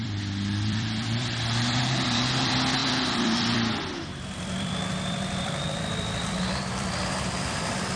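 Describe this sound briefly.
Toyota Land Cruiser LJ70's 2.4-litre turbodiesel four-cylinder engine revving hard under load off-road, its pitch climbing and dropping again and again with the throttle.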